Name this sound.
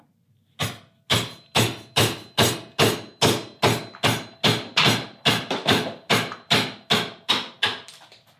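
mallet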